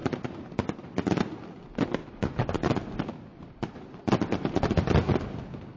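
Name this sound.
fireworks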